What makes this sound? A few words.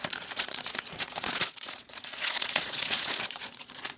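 shrink wrap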